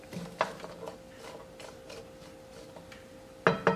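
Wooden spoon stirring chopped peppers and onions in a nonstick frying pan: irregular scraping taps over a faint steady hum, with a louder clatter near the end.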